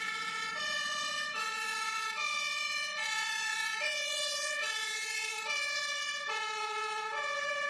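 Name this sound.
fire truck horn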